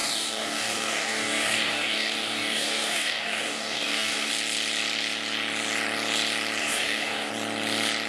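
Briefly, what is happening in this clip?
Gleaner R75 combine harvester running under load while harvesting wheat: a steady, even drone of engine and threshing machinery.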